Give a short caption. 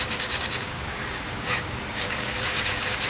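Yellow wooden pencil scribbling faintly on a pad of lined paper.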